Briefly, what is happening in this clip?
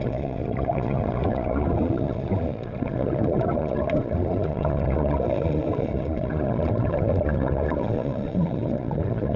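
Muffled underwater rushing and bubbling through a GoPro's waterproof housing.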